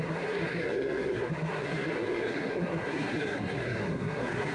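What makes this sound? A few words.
passenger train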